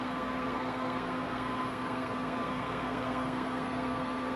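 Duxtop induction cooktop running at its top setting of 460°F: the steady whir of its cooling fan with an even, low hum under it.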